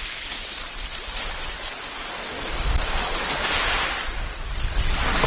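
Small Black Sea waves washing up a pebble beach, surging in and draining back over the stones several times, with wind buffeting the microphone as a low rumble that is strongest in the second half.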